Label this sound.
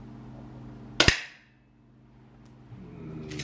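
air pistol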